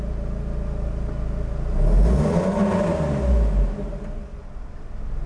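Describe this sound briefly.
Lotus Elise 240 Final Edition's supercharged Toyota-built four-cylinder engine idling.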